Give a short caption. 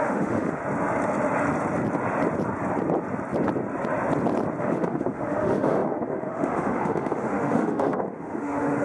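Boeing 737 jet engines running steadily as the airliner flies low on landing approach with gear down. Wind buffets the microphone at the same time.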